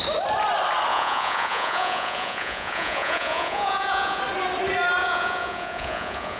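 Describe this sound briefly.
Basketball game on a hardwood court in a large hall: the ball bouncing, shoes squeaking, and players calling out to each other, all echoing around the hall.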